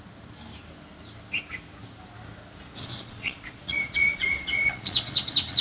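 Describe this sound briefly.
Birds chirping: a few single chirps.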